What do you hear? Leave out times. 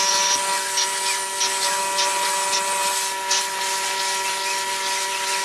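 Hot water extraction on stair carpet: the extractor's vacuum runs with a steady whine, and air and water rush through the stair wand and hose.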